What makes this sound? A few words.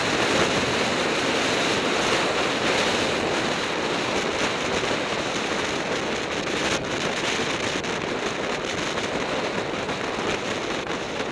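wind noise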